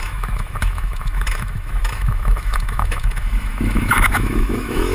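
Steady low wind and road rumble on a helmet-mounted action camera while a motorcycle is pushed along the road by hand, with scattered light knocks. About four seconds in, a rising pitched note joins in.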